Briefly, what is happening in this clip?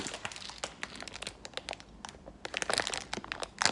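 A clear plastic bag of cakes being handled and squeezed, crinkling.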